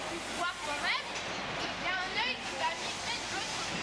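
A woman talking in French over a steady, loud rushing noise that fills a large fish auction hall.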